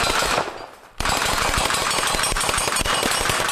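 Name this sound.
rifle gunfire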